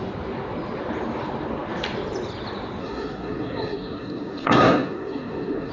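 A whole raw chicken set down in a steel roasting tray: one sharp thud with a short metallic ring, about four and a half seconds in, after a faint click.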